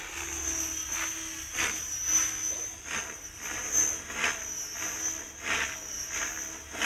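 Radio-controlled 3D helicopter flying aerobatics overhead: a steady high-pitched whine with the rotor blades swishing in short repeated surges as it manoeuvres.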